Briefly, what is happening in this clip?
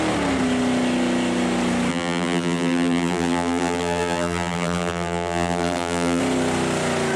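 White Ford ute's engine held at high revs through a burnout, its pitch rising and falling in slow waves as the rear tyres spin and smoke.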